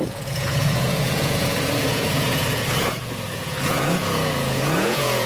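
De Tomaso Pantera's V8 running at idle with its engine lid open, then revved up and back down twice in quick succession. A sharp noise about two and a half seconds in.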